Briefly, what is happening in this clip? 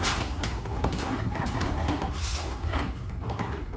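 Irregular knocks, clunks and scrapes of wooden 2x4 blocks being fitted under a car's subframe.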